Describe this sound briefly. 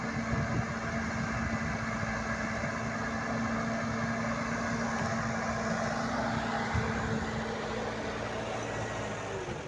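Case 580L backhoe loader's diesel engine running steadily as the machine pushes dirt with its front loader bucket.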